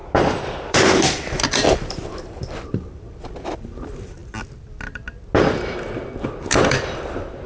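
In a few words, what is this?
rifle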